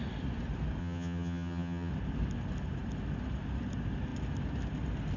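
Steady low rumble of a Ford Explorer driving along, engine and road noise heard from inside the cabin.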